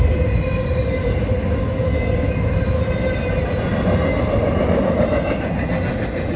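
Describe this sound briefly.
Loaded double-stack intermodal freight cars rolling past on the rails.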